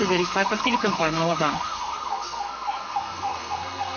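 Fire engine siren sounding a fast up-and-down warble, about four swings a second.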